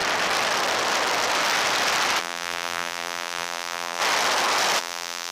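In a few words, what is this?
wind noise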